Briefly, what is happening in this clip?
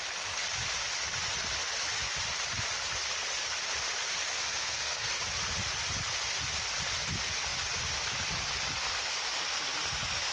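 Pond fountain spray falling back onto the water: a steady, even rush of splashing water, with an irregular low rumble underneath.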